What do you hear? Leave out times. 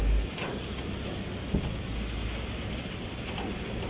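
Steady rain hiss over a city street during a typhoon, with scattered drip taps and traffic on the wet road below.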